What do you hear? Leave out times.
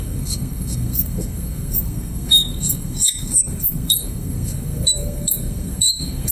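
Marker squeaking and ticking on a glass lightboard in short strokes as a chemical structure is drawn, over a steady low hum.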